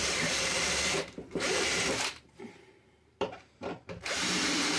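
Cordless drill boring rivet holes through a steel fitting strip on a wooden shield. It runs in bursts: about a second, a brief stop, another short run, a pause of about a second with a few short blips, then it runs steadily again.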